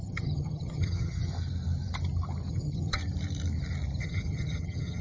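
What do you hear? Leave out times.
Outdoor waterside ambience: a steady low rumble and a steady high hiss, with a few faint rustles and clicks.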